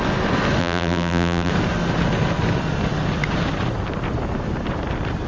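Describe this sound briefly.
2023 Honda CBR650R's 649 cc inline-four engine running under way at track speed, its note partly buried under a steady rush of wind on the microphone.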